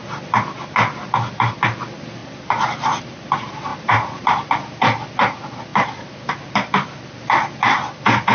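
Pen writing by hand on the screen of a Portronics Ruffpad 8.5M LCD writing pad: faint, short scratching strokes one after another, coming closer together near the end.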